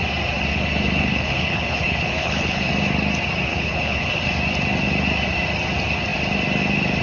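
Domestic cat purring steadily, a low rumble that swells and eases with its breathing.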